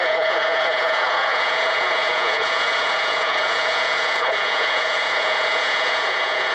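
A Connex CB radio's receiver putting out loud, steady static hiss through its speaker, with a steady whistle-like tone in it, while its channel selector is turned across channels.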